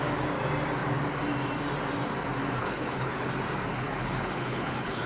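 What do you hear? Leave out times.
Steady rushing background noise with a low hum, even in level throughout.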